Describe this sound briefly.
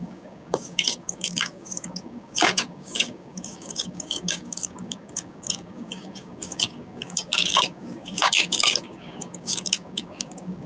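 Clear plastic sleeve pages of a trading-card ring binder being turned by hand, giving faint, irregular crinkles and sharp clicks.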